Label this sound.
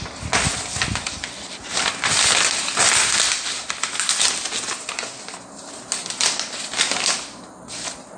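paper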